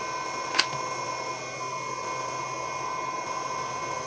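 Homemade heat gun's small DC fan running steadily with a whine, blowing air heated by the element inside. One sharp click comes about a second in.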